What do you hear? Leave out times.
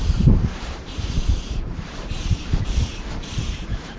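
Gusty wind buffeting the microphone, rumbling and coming and going.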